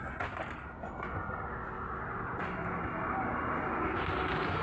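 Several sharp knocks and clicks of a CRT television's plastic rear cabinet being handled, scattered over steady background noise.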